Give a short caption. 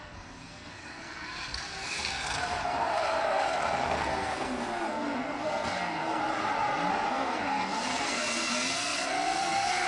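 Drift cars sliding on the track, their engines revving up and down over and over as the drivers hold the slides, with tyres skidding and screeching.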